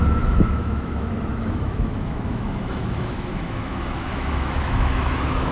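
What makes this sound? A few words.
motor vehicle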